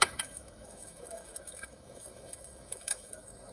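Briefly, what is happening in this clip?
Boiled eggshells being cracked and peeled by hand: a few scattered small crackles and clicks.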